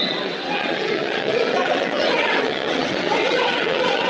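Indistinct chatter and calls from spectators and coaches in a gymnasium, with a short, high referee's whistle blast right at the start.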